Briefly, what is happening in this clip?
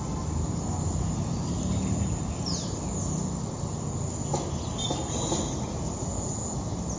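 Steady high trilling of an insect chorus, with short high chirps now and then over a low background rumble.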